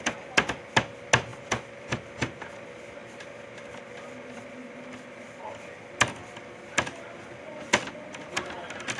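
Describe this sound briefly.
Irregular sharp knocks and slaps of dough balls being worked and rounded by hand against a work table, coming in quick clusters, over a steady hum.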